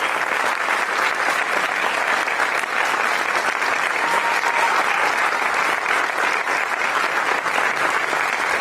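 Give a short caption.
Audience applauding steadily, a dense continuous clapping that holds at an even level throughout.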